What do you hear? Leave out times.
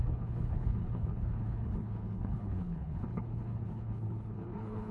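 1975 Honda CB550F's inline-four engine running under way at a steady cruise, with wind rush underneath.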